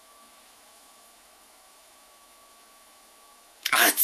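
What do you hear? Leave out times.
A faint steady whine.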